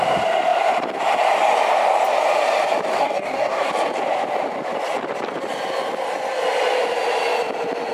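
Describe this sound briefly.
Seibu 6000-series electric commuter train running past close by, its motor whine falling steadily in pitch as it slows, over the rumble and clicks of its wheels on the rails.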